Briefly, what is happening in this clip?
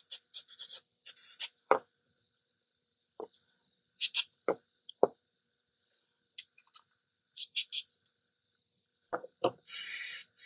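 Scattered clicks, taps and scrapes of an old adjustable wrench and a thin steel pin being handled on a wooden bench, with several short hissing bursts.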